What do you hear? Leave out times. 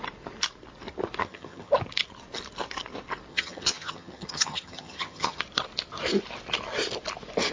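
Close-miked mouth sounds of a person biting and chewing braised pork belly: a dense, irregular run of short smacks and clicks from the lips, teeth and fatty meat.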